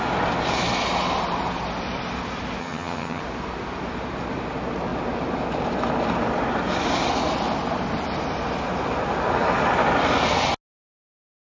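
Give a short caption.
Street traffic on a wet, slushy road: cars passing with tyre hiss over a steady traffic hum, rising and falling in several swells.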